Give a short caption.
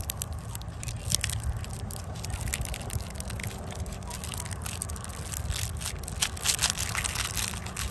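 Clear plastic candy wrapper crinkling and crackling as it is twisted and peeled off a swirl lollipop.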